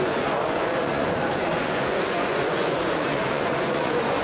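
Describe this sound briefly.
Spectators in a large sports hall shouting and calling out during an amateur boxing bout, a steady din of voices.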